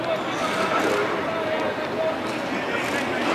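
Distant, indistinct voices of footballers and coaching staff calling out across an outdoor training pitch, over a steady background hiss of open-air ambience.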